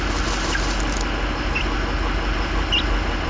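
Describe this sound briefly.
Young chicken peeping: short, high chirps scattered at irregular intervals while it dust bathes.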